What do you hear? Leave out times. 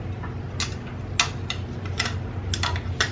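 Light metal clinks and clatter as steel thrust-washer plates and brackets are handled and lifted off the camshaft sprockets of a BMW M50 engine: about seven sharp, irregular clinks over a steady low hum.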